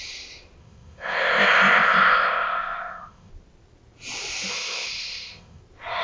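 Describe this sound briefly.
A woman's slow, audible yoga breathing, paced with slow seated twists.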